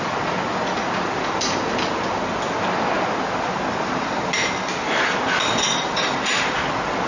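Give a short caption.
Metal tools and small parts clinking and clattering on a workbench.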